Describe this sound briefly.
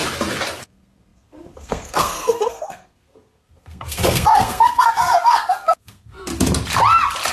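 Water splashing and sloshing in a bathtub as a cat scrambles in it, in several short stretches broken by abrupt cuts, with a few brief high wavering cries between them.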